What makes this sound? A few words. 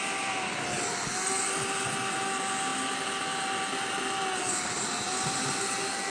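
carpet extractor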